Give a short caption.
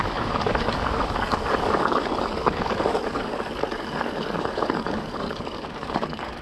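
Mountain bike rolling over a loose gravel and stone track: tyres crunching on stones and the bike rattling.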